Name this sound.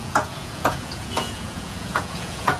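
clay cups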